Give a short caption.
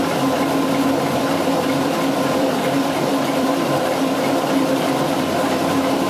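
AFS hot needle perforator running with plastic film feeding through its rollers: a loud, steady machine whirr with a constant hum.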